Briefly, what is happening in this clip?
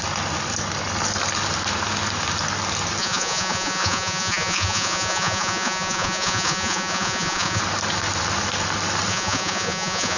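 Onion pakodas deep-frying in hot oil: a steady sizzle with scattered sharp crackles.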